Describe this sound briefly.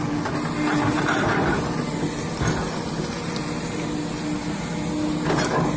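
Komatsu hydraulic crawler excavator's diesel engine running steadily as it works.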